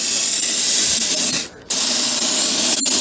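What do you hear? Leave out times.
Handheld canister steam cleaner jetting steam onto an alloy wheel to degrease it: a loud, steady hiss in three bursts.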